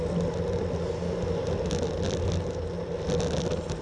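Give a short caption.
Road bicycle rolling at about 30 km/h, heard through a bike-mounted action camera: a steady whir of tyres and drivetrain with rushing road and wind noise.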